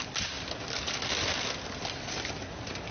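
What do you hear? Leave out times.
Cooking sounds cut together: plastic instant-noodle packets crinkling and rustling as they are handled.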